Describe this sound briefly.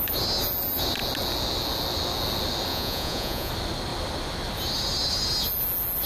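Insects calling outdoors.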